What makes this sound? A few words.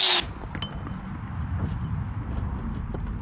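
angle grinder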